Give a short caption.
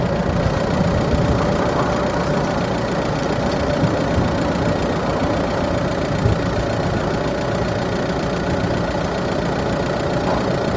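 A steady mechanical hum, like an idling engine.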